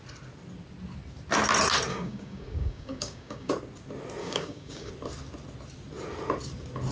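Small wooden parts handled and fitted by hand: a short scrape about one and a half seconds in, then scattered light clicks and knocks, and a soft grinding near the end as a screw is turned into the wood with a hand screwdriver.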